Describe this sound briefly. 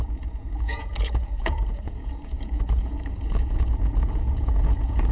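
Wind buffeting the microphone of a camera riding along on a mountain bike over a dirt track, with many sharp knocks and rattles from the bike and camera mount over bumps.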